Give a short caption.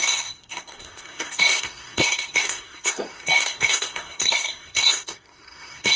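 Glass marbles dropping off channel tracks into glass bowls full of marbles, clinking against the bowl and each other in quick, irregular strikes that ring briefly.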